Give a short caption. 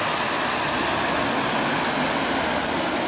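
Vehicles driving through floodwater on a road, their tyres throwing up a steady rushing splash of spray.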